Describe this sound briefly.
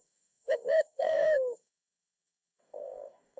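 Doves cooing, from a mixed recording of spotted, red collared and zebra doves.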